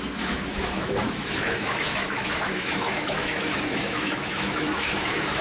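Bathtub tap running, water pouring steadily into a filling bath.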